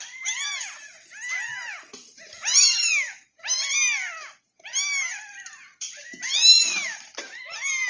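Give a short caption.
Newborn tabby kittens crying.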